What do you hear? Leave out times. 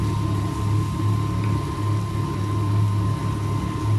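Bacon sizzling and crackling on a hot electric grill plate, over a steady low hum.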